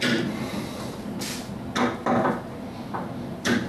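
A handful of short, irregular knocks and clicks from a screwdriver and hands working at the black aluminium frame of a glass terrarium as a corner screw is lightly tightened.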